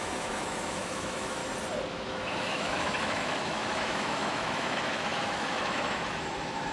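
DAMA HDC 1640 high-speed CNC drilling machine running, with a steady mechanical noise of spindle and drilling. It gets louder about two and a half seconds in and eases off near the end.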